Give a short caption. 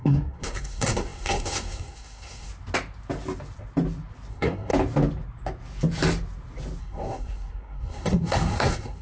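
Gloved hands handling a shrink-wrapped cardboard trading card box: irregular crinkles of plastic wrap and rubbing of cardboard, with scattered knocks as the box is turned over and set on the table.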